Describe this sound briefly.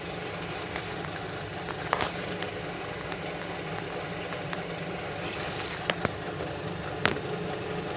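Steady mechanical hum of a clean-room air blower.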